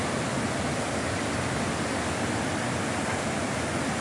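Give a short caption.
Creek water rushing steadily over boulders in a run of small cascades and rapids, a constant even roar with no break.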